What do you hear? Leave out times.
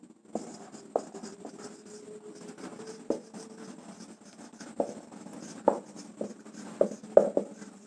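Felt-tip marker writing on a whiteboard: irregular taps and short strokes of the tip on the board.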